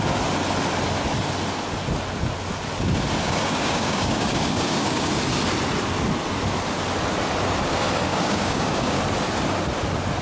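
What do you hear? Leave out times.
Boat wake waves breaking and splashing over shoreline rocks, swelling and easing in repeated surges, with wind buffeting the microphone.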